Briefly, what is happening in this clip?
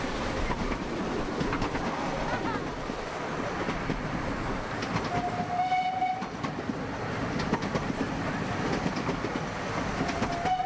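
Miniature park railway train running, heard from an open passenger carriage: a steady rumble and rattle of the wheels on the track. Two short high tones sound.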